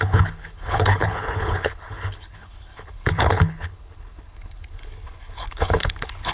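Skis scraping and hissing through snow in a run of turns, with wind buffeting the camera microphone. It comes in about four louder surges over a steady rumble.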